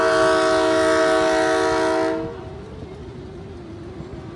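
Diesel locomotive's air horn blowing one long blast of about two and a half seconds, several notes sounding together as a chord: the warning for a road grade crossing. After the horn stops, the locomotive's diesel engine keeps up a steady low hum as it rolls across.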